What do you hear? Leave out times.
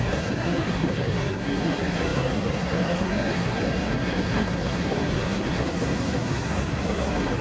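Empty covered hopper cars of a freight train rolling past, a steady, unbroken clatter and rumble of steel wheels on the rails.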